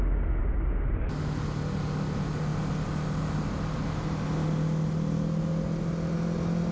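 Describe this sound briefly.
Kawasaki Z650 parallel-twin engine running under way, with wind noise throughout.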